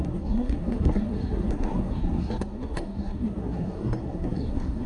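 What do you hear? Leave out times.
Riding noise picked up by a bicycle-mounted camera: a steady, heavy low rumble of wind and road vibration, with frequent small rattles and clicks as the bike rolls over brick paving.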